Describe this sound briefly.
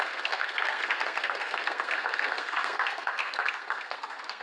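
Audience applauding.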